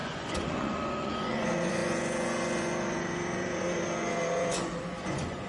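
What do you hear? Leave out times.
Hydraulic metal-swarf briquetting press working.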